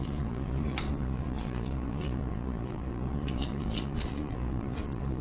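Crinkling of freezer paper and light clicks of a glass mason jar being handled as it is turned over and shaken to mix its contents, heard over a steady low background hum.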